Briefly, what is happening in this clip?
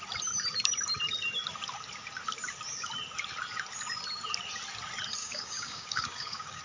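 Flowing water trickling, with the short whistles, trills and gliding notes of a brown-chested jungle flycatcher scattered throughout and a steady high ringing underneath.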